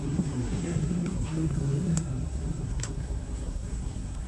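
A few faint metallic clicks from the parts of a big-game conventional fishing reel being handled and fitted together during reassembly, over a steady low background rumble.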